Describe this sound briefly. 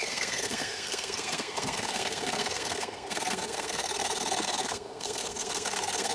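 Wood lathe running with a turning tool cutting a large spinning blank of tree-base wood: a steady motor hum under continuous scraping of the cut.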